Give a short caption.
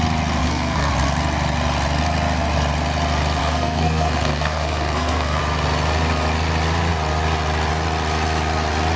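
Antique Oliver tractor's engine running steadily under heavy load as it drags a weight-transfer sled down a pulling track.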